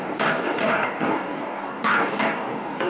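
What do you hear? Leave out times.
Popcorn kernels popping inside an electric dome popcorn popper.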